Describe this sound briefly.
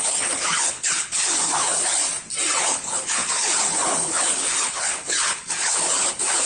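Clear plastic stretch film being pulled off a hand-held roll and wound around a bundle of door frames: a steady hissing screech with several brief breaks.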